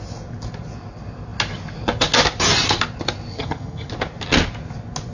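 Paper trimmer cutting cardstock: a sharp click as the blade carriage is pressed down, then the blade sliding along the track and slicing the sheet for about half a second. Another click follows near the end.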